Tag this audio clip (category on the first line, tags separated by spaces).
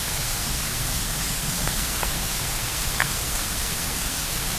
Soundscapes > Nature
natural-soundscape field-recording weather-data soundscape raspberry-pi Dendrophone alice-holt-forest phenological-recording modified-soundscape nature data-to-sound sound-installation artistic-intervention